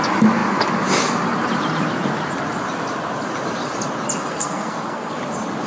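Steady outdoor background hiss, with one sharp knock about half a second in as the acoustic guitar is swung into position, and a few faint high chirps later on.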